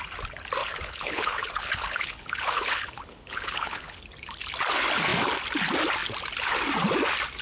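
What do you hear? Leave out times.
Shallow muddy water splashing and sloshing as hands grope in it and bare feet shift.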